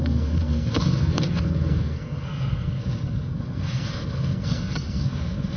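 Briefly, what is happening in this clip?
Car engine and road noise heard from inside the cabin while driving off at low speed.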